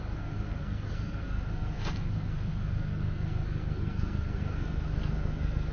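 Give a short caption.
Street ambience: a steady low rumble of motor traffic, with a few brief sharp clicks.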